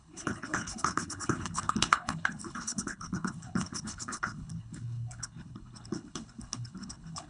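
A small tool scraping and crushing pressed eyebrow powder against the inside of a plastic mixing bowl, a quiet, rapid, irregular run of scratches and clicks.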